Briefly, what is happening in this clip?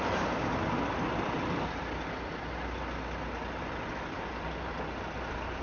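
Heavy recovery trucks' diesel engines running steadily.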